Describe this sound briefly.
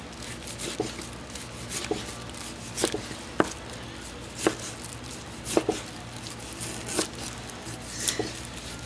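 Long kitchen knife slicing a skate wing into thin strips on a cutting board.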